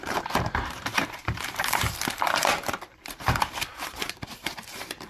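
Thin clear plastic clamshell packaging crinkling and crackling as it is pried open by hand. The crackling is busiest around one and a half seconds in, then thins to scattered light clicks.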